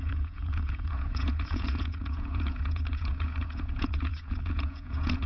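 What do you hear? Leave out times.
Cube Stereo Hybrid electric full-suspension mountain bike riding fast down a dirt singletrack, picked up by a camera fixed to the bike: a heavy steady rumble of tyres and frame vibration, broken by frequent sharp clicks and rattles as it runs over roots and stones.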